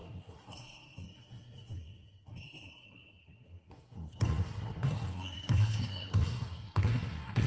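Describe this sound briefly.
Basketball dribbled on a hardwood gym floor with sneakers squeaking.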